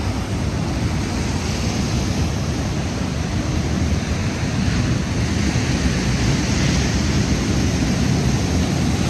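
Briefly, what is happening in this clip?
Steady rush of surf with wind buffeting the microphone, swelling and easing now and then.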